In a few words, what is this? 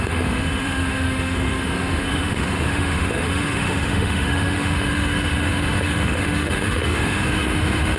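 motorcycle engine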